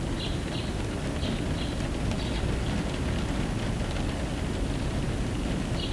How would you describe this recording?
It's a kind of wet snow recording from inside a car. A mix of rain and snow, what is also well heard in the recording. While I was recording the snow also bird were pretty loud, which are well heard in the mix. TASCAM DR100-MKIII, MikroUSI Omni Directional Microphones